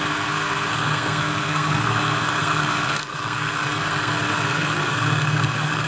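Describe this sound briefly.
JMD-1 benchtop milling machine running steadily.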